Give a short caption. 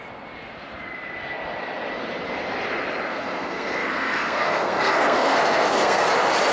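Turbofan engines (GE CF34-8E) of an Embraer ERJ-170 on landing approach with gear down, growing louder as it passes close overhead, with a steady high whine that falls slightly in pitch.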